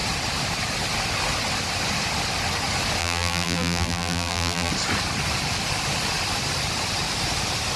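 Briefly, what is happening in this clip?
Steady rush of Skógafoss, a large waterfall, heard from the spray at its base, with wind and spray buffeting the wet microphone in a low rumble.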